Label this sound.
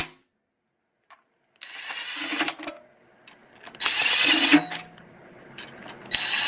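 impact wrench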